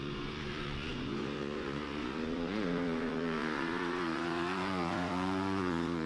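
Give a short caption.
Dirt bike engines revving hard as riders pass close by, the pitch rising and falling with the throttle. Two loud passes.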